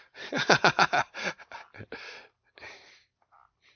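A man laughing in a quick run of short bursts, tapering into a few breathy exhalations.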